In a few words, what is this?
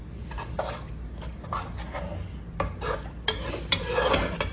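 spoon stirring pot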